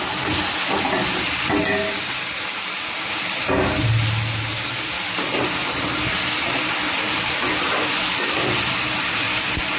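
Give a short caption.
Fried chicken pieces and peppers sizzling in oil and sauce in a nonstick wok over a gas flame, while a metal spatula knocks and scrapes against the pan as they are stirred.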